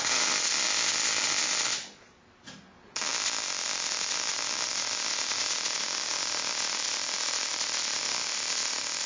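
MIG welding arc at about 19 volts on eighth-inch steel plate, a steady hiss that runs for about two seconds, breaks off, and starts again about a second later for a longer, even bead. This voltage is about right for the wire feed, giving a smooth arc and good penetration.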